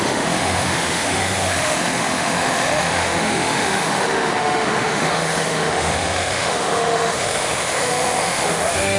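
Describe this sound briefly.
Small petrol engine on a homemade flatbed cart running under load as the cart drives off, its pitch rising and falling again and again with the throttle.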